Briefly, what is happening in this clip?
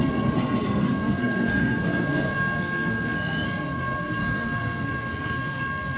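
Amtrak passenger cars and RoadRailer trailers rolling past close by: a loud, steady rumble and clatter of steel wheels on rail.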